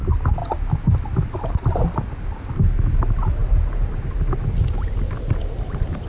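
Shallow water sloshing and churning close to the microphone, with a low rumble and scattered knocks and clicks as a speared snapper is handled on the spear shaft.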